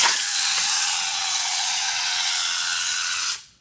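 Small battery-powered motor of a Hot Wheels Track Builder motorized lift running, a steady, hissy whir that starts abruptly just after the beginning and cuts off shortly before the end.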